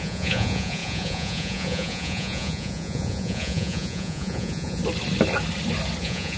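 Kitchen tap running steadily into the sink, with a few faint clicks over the flow.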